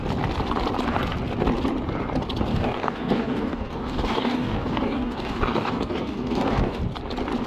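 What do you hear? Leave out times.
Kellys Swag 50 enduro mountain bike rattling down a rough dirt trail: tyres rolling over dirt and roots, with a steady clatter of knocks from the chain and frame.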